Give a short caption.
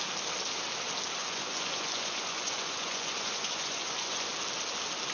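Steady rain falling, an even hiss with many small drop hits.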